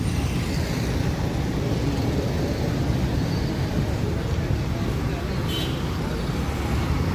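Steady road traffic noise: the continuous rumble of cars and motorcycles passing on a busy road, with no single event standing out.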